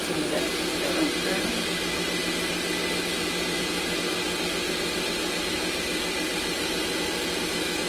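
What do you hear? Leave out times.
Steady hum and hiss of medical equipment and air flow in a hospital testing room, with a low hum underneath, unchanging throughout.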